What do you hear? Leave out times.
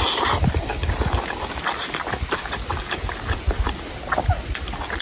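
Close-up eating sounds: chewing a mouthful of rice and stir-fried eggplant, with a metal spoon scraping and clinking against the bowl in a few short clicks.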